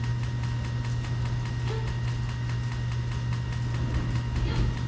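A steady low hum, with faint brief sounds about one and a half seconds in and again near the end.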